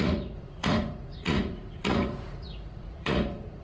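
Hammer blows on a chisel driving out a seized lower suspension bolt: six sharp metallic strikes that each ring briefly, roughly two a second, with a longer pause after the fourth. The bolt is held tight by pressure from the weight of the suspension.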